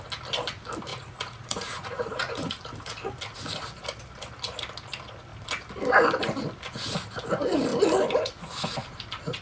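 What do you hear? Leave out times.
A pug eating wet canned tuna from a ceramic bowl: a stream of small wet smacks and licks as her mouth and tongue work the food and knock the bowl.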